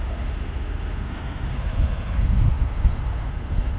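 Wind buffeting the microphone: an irregular low rumble that swells and gusts, with faint voices in the background.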